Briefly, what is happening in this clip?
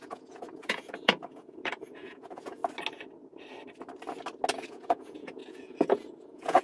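Scattered clicks and knocks of wood and metal corner brackets being handled and fitted.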